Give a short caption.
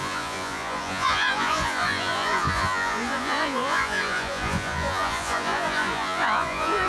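Many children's voices at a busy sledding slope: high shouts and squeals rising and falling over a background babble of a crowd.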